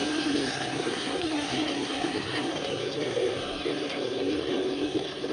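N-scale model diesel locomotive running, its motor and gears humming steadily, with a few faint clicks from the wheels on the track. The hum grows a little fainter near the end.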